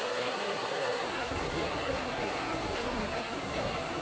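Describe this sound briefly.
Heavy rain pouring in a thunderstorm with strong gusting wind, a steady loud rush with uneven low rumbles from the gusts.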